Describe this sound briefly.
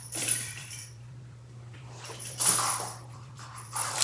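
Kittens playing among toys and a cat exercise wheel on a hard floor: several short bursts of scuffling and light rattling and jingling.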